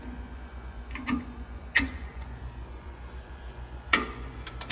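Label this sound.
hydraulic pump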